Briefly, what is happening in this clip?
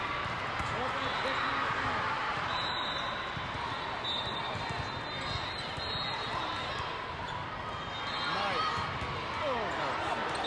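Busy indoor volleyball tournament hall: a steady din of many voices, with balls being struck and bouncing and sneakers squeaking on the courts.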